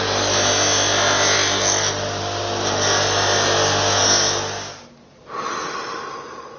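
Electric bench buffer running with a steady motor hum, a resin micarta knife handle pressed against its spinning cloth buffing wheel with a loud rushing hiss as it is polished. The sound stops sharply about four and a half seconds in, leaving only a faint fading hiss.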